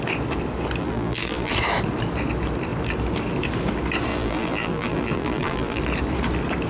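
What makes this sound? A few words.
chewing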